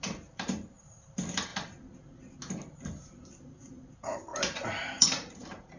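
Socket ratchet tightening a half-inch bolt on a boat trailer's bow stop: short clicking strokes every half second or so, then a longer run of clicking about three and a half seconds in that ends in a sharp metal clack.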